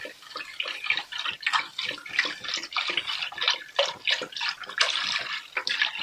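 Milk pouring in a steady stream from a carton into a wide metal pot, a faint continuous splashing and fizzing as it foams.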